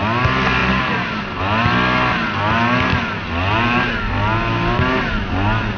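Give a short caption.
A motor engine revving up and falling back again and again, over a pulsing low hum.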